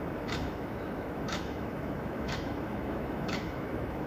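Quartz wall clock's second hand ticking, one light click each second, five ticks in all, over a faint steady room hiss.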